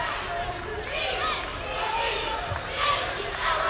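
A basketball being dribbled on a hardwood court amid the steady noise and voices of an arena crowd.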